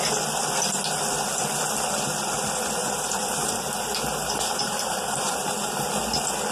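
Maggi noodles simmering in a pot of water on a gas stove burner: a steady rushing noise with small scattered pops of bubbles as the water boils down.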